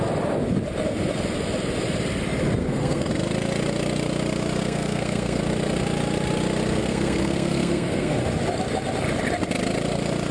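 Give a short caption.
RiMO go-kart's engine heard from on board, running hard for the whole lap section, its pitch rising and falling as the kart accelerates out of corners and eases off into them.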